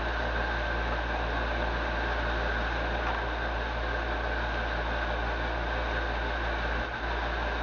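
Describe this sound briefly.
A machine running steadily.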